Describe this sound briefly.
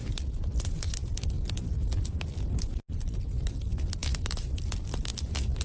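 Wood fire crackling with frequent sharp pops over a low rumble.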